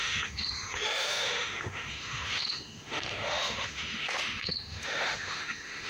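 Cricket chirping, a short burst of three or four quick pulses about every two seconds, over faint scuffing of footsteps.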